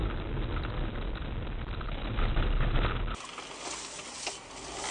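Steady low rumble of a moving car heard from inside the cabin, as dashcam audio picks it up, cut off abruptly a little over three seconds in. After that comes a much quieter hiss with a few faint ticks.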